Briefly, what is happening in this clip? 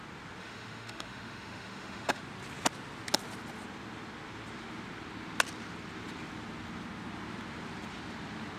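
About eight sharp smacks of a softball popping into a catcher's mitt, some in quick runs of two or three, over a steady hum of road traffic.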